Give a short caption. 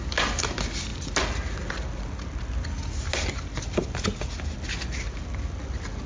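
A deck of paper message cards being shuffled and handled by hand.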